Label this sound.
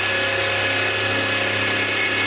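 milling machine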